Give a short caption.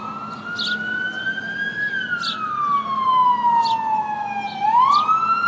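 Emergency vehicle siren in a slow wail: each cycle sweeps quickly up, climbs a little further.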